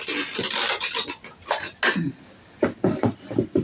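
Raw vegetables and leafy greens rustling as they are picked from a platter by hand, then short, irregular crunching of eating.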